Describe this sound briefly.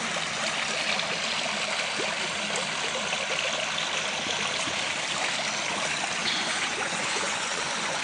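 Shallow woodland creek running steadily over a small riffle.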